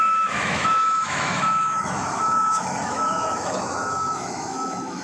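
XCMG wheel loader reversing: its backup alarm gives a steady high beep about once every 0.8 seconds, six times, over the rumble of the running diesel engine. The beeping stops about four and a half seconds in.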